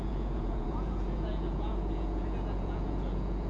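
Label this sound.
boat engine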